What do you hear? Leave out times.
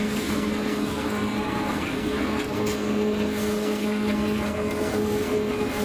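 Wire drawing machine with rolling cassettes and a pressurized lubricant-powder box running at high speed: a loud, steady mechanical hum with a strong low tone and a higher overtone over a constant rushing noise.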